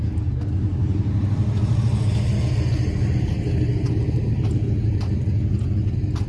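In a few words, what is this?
car engine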